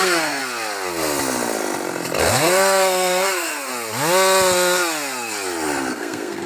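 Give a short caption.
Husqvarna 390XP two-stroke chainsaw bucking the felled teak tree's branches and trunk: the engine revs up and drops back to idle again and again in short bursts.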